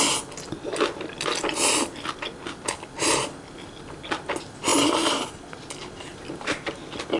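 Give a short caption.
Close-up eating of instant ramen noodles.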